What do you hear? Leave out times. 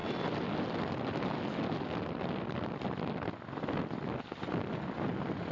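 Wind noise on the microphone of an action camera mounted on the outside of a moving car, over the car's steady road noise.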